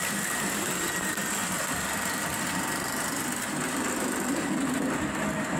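Märklin H0 model train with a model SBB Crocodile electric locomotive running along the track: a steady rumble of wheels and motor, with a light click about a second in.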